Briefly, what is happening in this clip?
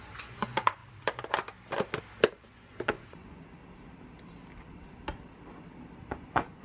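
Plastic lunchbox and its lid being handled.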